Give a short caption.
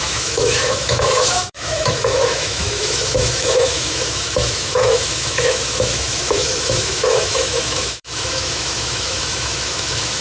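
Wooden spatula stirring and scraping spices and vegetables around a frying pan, in many short irregular strokes over a steady sizzle of frying, with a few sharper knocks early on.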